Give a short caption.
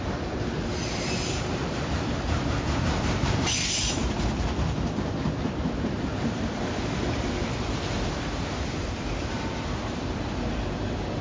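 Freight train of autorack cars rolling past close by at speed.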